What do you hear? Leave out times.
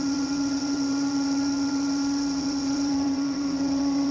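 ZE-150-LT organic Rankine cycle power module running: a steady machine hum and high whine made of several fixed tones, the strongest a low hum.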